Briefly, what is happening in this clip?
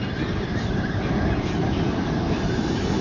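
Surf washing over rocks and wind buffeting the microphone make a steady loud rush, with the faint whir of a spinning reel being cranked as a fish is reeled in.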